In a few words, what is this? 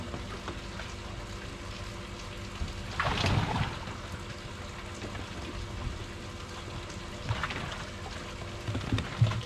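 livewell water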